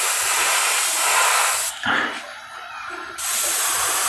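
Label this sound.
airbrush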